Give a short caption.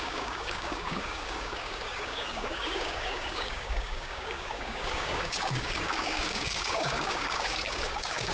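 Stream water running steadily.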